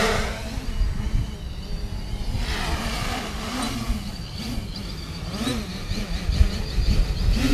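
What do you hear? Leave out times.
Small quadcopter's electric motors and propellers buzzing as it flies, the pitch rising and falling with throttle changes.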